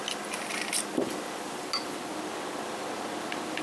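A few faint, scattered clicks and taps of a fountain pen being handled, the sharpest a little over a second in.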